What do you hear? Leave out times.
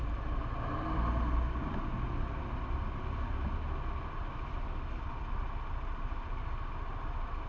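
Steady low rumble of vehicle engines waiting at a red light.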